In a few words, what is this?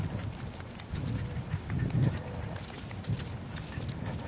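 dog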